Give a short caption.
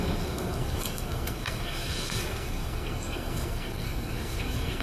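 Handling of 1.5-inch PVC pipe being glued and fitted into a coupling: a few light clicks and knocks.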